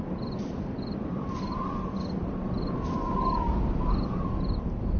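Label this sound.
cricket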